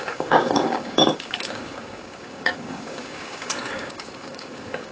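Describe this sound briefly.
A ladle clinking against the cooking pot and a bowl as soup is served.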